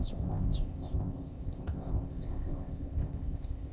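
A small bird chirping a few short falling notes in the first second, over a steady low rumble of street traffic.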